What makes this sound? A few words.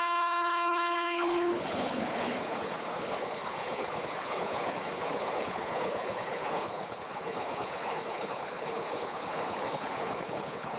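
train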